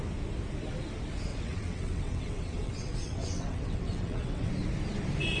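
Steady hiss of aquarium aeration, air bubbling through the tank water, with a few short bird chirps a little past the middle and a brief higher call near the end.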